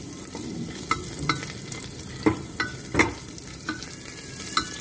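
Cumin, ginger and green chilli sizzling in hot ghee in a pressure cooker, a steady high hiss, with a spatula stirring and clicking against the pot about seven times.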